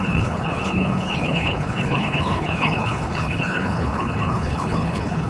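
A chorus of noisy miners calling back and forth: a quick run of short, repeated whistled chirps from several birds, with a few lower notes midway, over a steady low background rumble.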